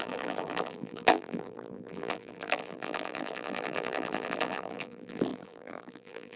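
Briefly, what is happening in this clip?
Hand ratchet with a 10 mm socket clicking rapidly in long runs.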